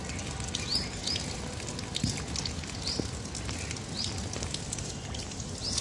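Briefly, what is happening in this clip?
Thin stream of water running from an outdoor wall tap, pattering and splashing onto wet stone and over a mango held under it, with scattered small drips and splashes.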